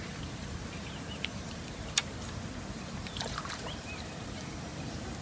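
A hooked carp swirls and splashes at the surface right by the bank, over a steady low rumble. Two brief sharp slaps stand out, one about two seconds in and a louder one near the end.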